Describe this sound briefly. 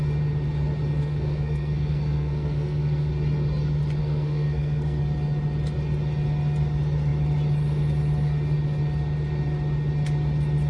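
Cabin noise of an MD-90 taxiing at low power: its rear-mounted IAE V2500 engines make a steady drone, a strong low hum over a rumble, with no change in power.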